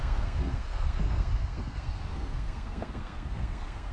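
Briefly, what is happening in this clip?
Wind buffeting the microphone over waves washing and splashing against a low wooden pier.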